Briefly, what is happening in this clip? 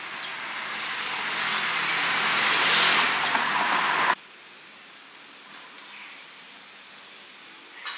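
A car driving up the street, its tyre and engine noise swelling as it nears.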